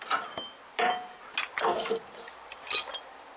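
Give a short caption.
Scattered metallic clinks and knocks from hand tools and a bearing puller on a round baler's roller bearing housing, as the worn bearing is pulled off.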